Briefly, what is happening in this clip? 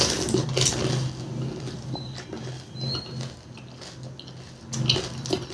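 Close-miked eating sounds of pani puri: the crisp hollow puri shells crack as they are bitten.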